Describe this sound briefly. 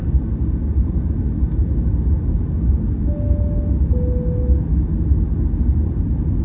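Steady low rumble inside the cabin of a Boeing 737-800 taxiing on its CFM56 engines, with tyre and airframe noise.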